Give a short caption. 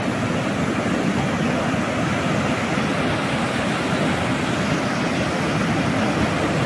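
Surf breaking and washing over the shallows in a steady rush, with wind rumbling on the microphone.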